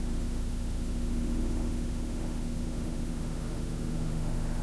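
Steady low machine hum with a few faint held tones and no change in level.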